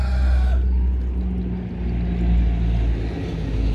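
A rooster crowing, its call ending less than a second in, over a steady low engine drone that runs on under it.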